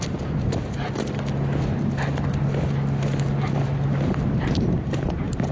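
Irregular sharp clicks of footsteps on stone paving, a dog's claws and a walker's shoes, with a steady low hum underneath through the middle.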